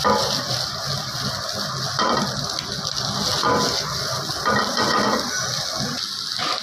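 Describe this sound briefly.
Knife cutting salad vegetables on a cutting board.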